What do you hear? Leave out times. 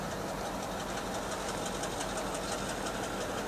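Diesel-electric locomotive engine running steadily as the locomotive rolls slowly toward the listener on snow-covered track, with a fast even beat in the upper register.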